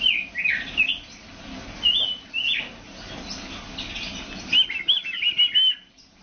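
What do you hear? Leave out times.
Caged Leiothrix songbirds (red-billed leiothrix and silver-eared mesia) singing.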